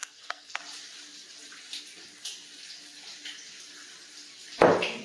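Steady sizzling hiss of bacon frying in a skillet, with light clicks and scrapes of a utensil spreading thick biscuit batter around a cast iron skillet. About four and a half seconds in comes a loud low knock or thump from the pan being handled.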